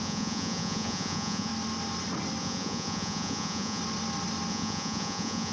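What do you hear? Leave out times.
Vermeer D80x100 horizontal directional drill running steadily under load, its diesel engine and hydraulic drive giving a constant hum with a steady whine over it, as the carriage rotates and pushes the drill pipe.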